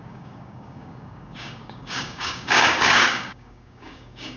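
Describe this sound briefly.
Cordless drill driving wood screws through a wooden bed frame's side member into its struts, in short loud bursts.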